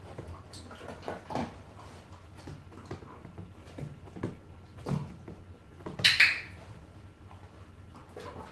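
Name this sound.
clicker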